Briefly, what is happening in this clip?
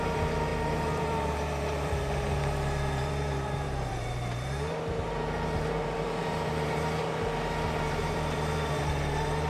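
Ditch Witch stand-on mini skid steer's engine running under load while it drags a heavy log across loose dirt.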